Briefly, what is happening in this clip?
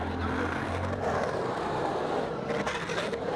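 Skateboard wheels rolling and carving on the concrete of a skate bowl, a steady rumble with a few faint knocks.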